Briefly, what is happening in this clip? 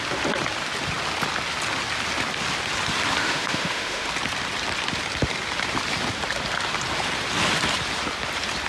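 Steady rain falling.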